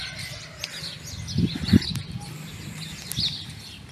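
Many small birds chirping and twittering in a dense, continuous chorus of short high calls. A brief low sound comes in about one and a half seconds in.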